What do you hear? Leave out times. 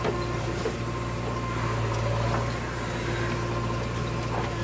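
JCB 3DX backhoe loader's diesel engine running under load while the backhoe digs soil and dumps it into a tractor trolley.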